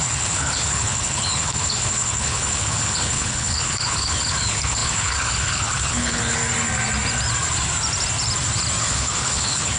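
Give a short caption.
Insects in a grassy field keeping up a steady high-pitched buzz.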